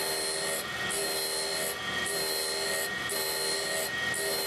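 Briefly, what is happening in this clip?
Deckel SO cutter grinder's wheel running with a steady whine while grinding relief onto a single-lip cutter.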